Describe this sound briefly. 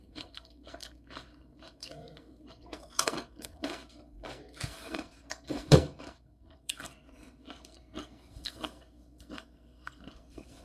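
Close-miked chewing and crunching of a mouthful of dressed salad, irregular crunches and mouth clicks.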